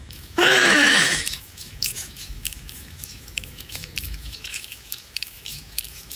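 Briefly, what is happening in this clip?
Kitten eating dry kibble from a bowl: a long run of small, rapid crunches, with a few louder knocks.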